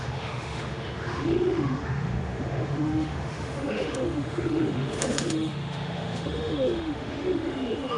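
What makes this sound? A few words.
pigeon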